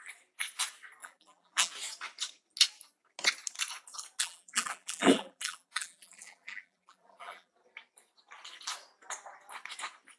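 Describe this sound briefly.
Close-miked wet chewing and lip-smacking of a person eating rice and potato keema by hand, with squelching as his fingers mix the rice on the plate. The smacks and clicks come thick and irregular.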